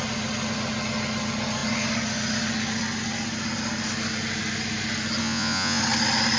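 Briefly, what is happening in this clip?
A car engine idling steadily, its low, even hum unchanged throughout.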